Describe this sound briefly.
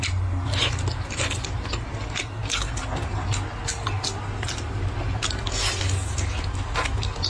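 Close-up eating sounds: wooden chopsticks clicking and scraping against a ceramic bowl, with biting and chewing of food, many sharp little clicks throughout.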